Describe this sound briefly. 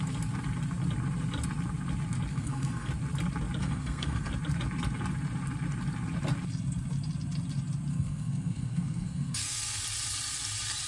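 Kitchen cooking sounds over a steady low rumble.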